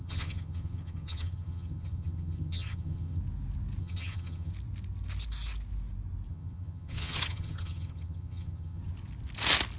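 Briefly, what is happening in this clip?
Dry leaf litter crackling and rustling in short irregular bursts, about a dozen, as an eastern chipmunk forages through it close by, over a steady low rumble.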